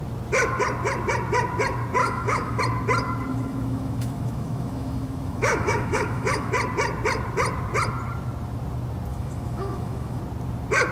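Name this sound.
dog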